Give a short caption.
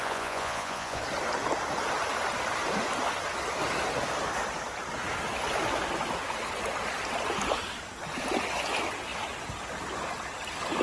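Small lake waves lapping and washing onto a gravel shore.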